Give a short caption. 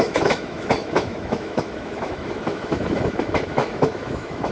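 Wheels of an ICF passenger coach running over rail joints from on board a train gathering speed slowly and steadily.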